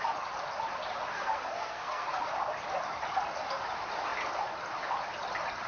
water from the lake flow into tube
Lithuania, 23 November 2011, ~13:00